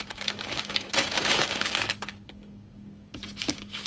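Plastic snack wrappers crinkling as they are handled, for about two seconds, then a few light clicks and taps as packets are set down.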